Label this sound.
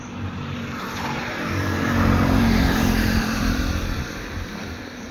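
vehicle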